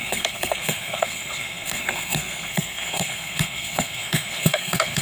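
A large knife knocking a freshly caught rice-field eel pinned on the ground, to stun it before handling. There are a few light taps at first, then a quicker run of sharp, heavier blows about two to three a second.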